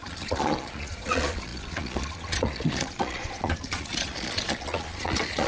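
Apple juice trickling from a wooden basket cider press into a plastic bucket, with irregular clicks and knocks from the press's bottle jack as its handle is pumped.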